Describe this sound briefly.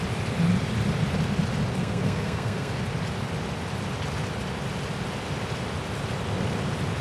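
Heavy rain pouring steadily in a severe thunderstorm.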